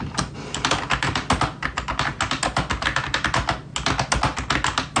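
Typing on a computer keyboard: rapid, irregular key clicks with a brief pause about four seconds in.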